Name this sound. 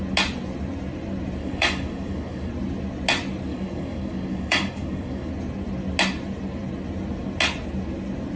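metronome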